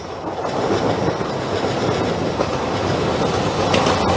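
JR Shikoku 2700 series diesel limited express train approaching, its rumble growing steadily louder. A few wheel clacks are heard about four seconds in.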